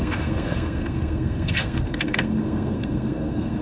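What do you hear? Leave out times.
Road noise heard inside a moving car: a steady low rumble of engine and tyres.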